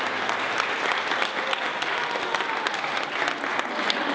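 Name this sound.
applause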